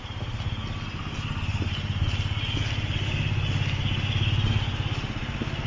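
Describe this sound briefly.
A motor vehicle passing on a street.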